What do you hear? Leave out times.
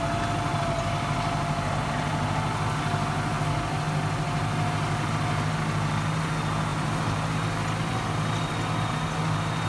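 Case IH JX100 tractor's diesel engine running at a steady, even speed while it drives along spraying, heard from inside the cab.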